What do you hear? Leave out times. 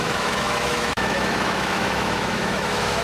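Outrigger boat's engine running steadily under way, with rushing wind and water noise.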